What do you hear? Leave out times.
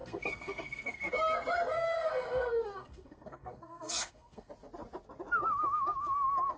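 Chickens in a pen of Yamato gunkei.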